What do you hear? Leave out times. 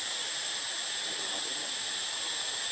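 Steady high-pitched hiss with a constant thin whine above it.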